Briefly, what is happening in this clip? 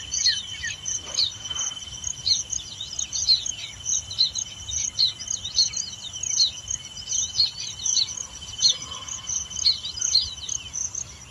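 Male baya weaver singing: a rapid, faint stream of short, high chirps.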